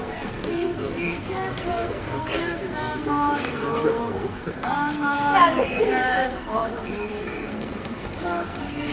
Gosposka ulica, Jurčičeva ulica, Maribor, Slovenia - corners for one minute
one minute for this corner - gosposka ulica and jurčičeva ulica